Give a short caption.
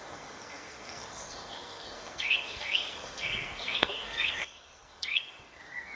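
Eurasian nuthatch singing.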